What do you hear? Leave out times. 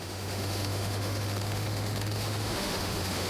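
Classic racing sidecar's engine running hard at racing speed over a loud rushing noise, its pitch shifting up and down through the lap.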